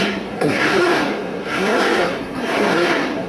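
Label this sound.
rasp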